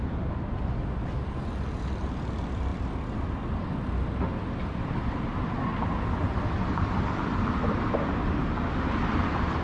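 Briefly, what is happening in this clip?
City street traffic: a steady low rumble of road noise.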